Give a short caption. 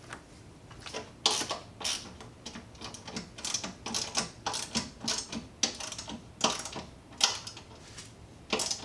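Hand ratchet wrench clicking in quick repeated strokes as the nuts of a strut tower brace are run down onto the strut tower studs.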